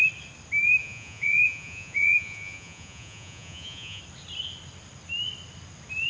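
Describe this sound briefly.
A wild kedasi cuckoo calling.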